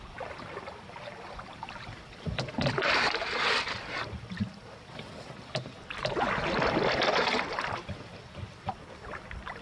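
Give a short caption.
Wenonah canoe on the move down a creek.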